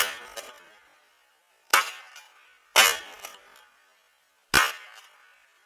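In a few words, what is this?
shotgun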